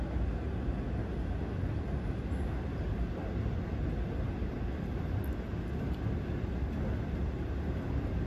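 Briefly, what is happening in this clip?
Steady deep rumble of a moving vehicle, with no distinct events.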